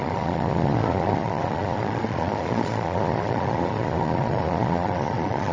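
A moored ship's engines running steadily: a constant low hum under a dense rushing noise.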